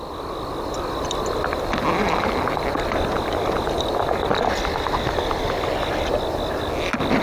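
A sleeve and grass rustle close against a body-worn camera, with sharp clicks and knocks from handling, thickest in the first half. Under it runs a steady high insect trill. The outdoor sound fades in at the start.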